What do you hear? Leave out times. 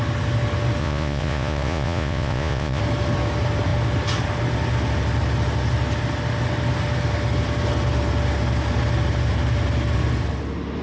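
Boat engine running steadily at sea, a constant droning hum.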